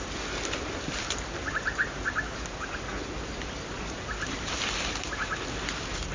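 Bare hands scraping and pulling at dry soil and leaf litter, rustling and scratching. A bird calls in the background in short quick runs of three or four notes.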